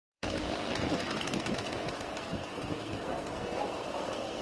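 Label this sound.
wind noise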